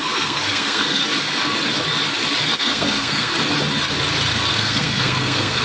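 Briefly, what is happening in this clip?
Small drum coffee roaster discharging freshly roasted coffee beans into its cooling tray: a steady rushing rattle of beans pouring and being swept around by the tray's rotating stirring arm, over the running blower and motors.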